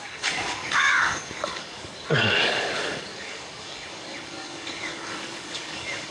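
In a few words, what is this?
crow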